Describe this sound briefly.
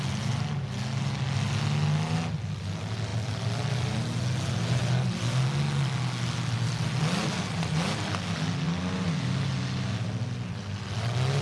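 Compact demolition derby cars' engines running and revving hard, pitch rising and falling as drivers work the throttle.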